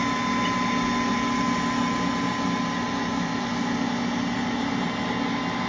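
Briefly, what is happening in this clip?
N scale model diesel locomotive's DCC sound decoder playing a steady engine running sound through its small speaker.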